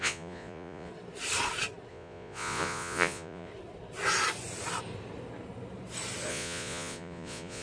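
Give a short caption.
About a dozen irregular hissing bursts of air blown into an open desktop PC case from a rubber squeeze-bulb blower and an aerosol spray can, cleaning dust off the components.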